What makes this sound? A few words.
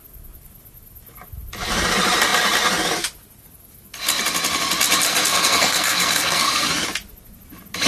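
cordless drill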